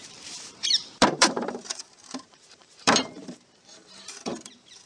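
Bricks and a heavy glass bottle being set down on a metal plate lid over a cooking pot: several separate knocks and clanks, weighing the lid down to seal the pot.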